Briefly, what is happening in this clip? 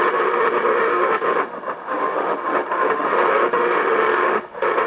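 Microwave oven transformer buzzing loudly while its high-voltage secondary is shorted to ground through a hand-held metal rod, arcing.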